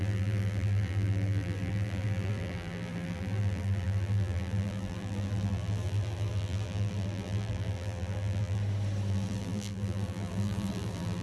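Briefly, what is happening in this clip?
Lawn mower engine running steadily.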